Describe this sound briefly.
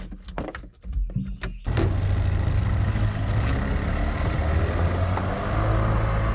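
A run of knocks and clatter on the boat as a caught fish is unhooked and handled.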